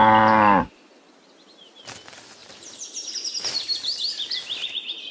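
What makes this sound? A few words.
cow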